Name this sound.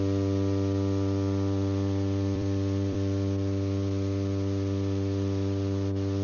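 amplifier drone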